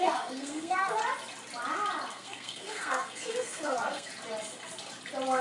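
Dialogue from a television programme, heard through the TV's speaker as recorded by a phone: higher-pitched voices talking in short phrases, muffled and roomy, over a steady hiss.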